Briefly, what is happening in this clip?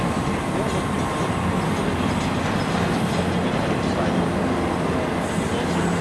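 Empty double-stack intermodal well cars of a freight train rolling past on a curve: the steady rolling noise of steel wheels on rail.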